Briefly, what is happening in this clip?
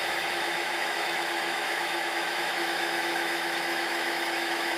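Milling machine running, its spindle turning a pointed cutter that machines shallow grooves into the top of an aluminium fixture: a steady whir with a constant hum.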